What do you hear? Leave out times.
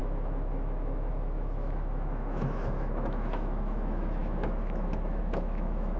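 Diesel engine idling steadily, a low hum of several held tones.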